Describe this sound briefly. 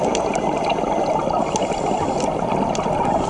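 Scuba regulator breathing heard underwater.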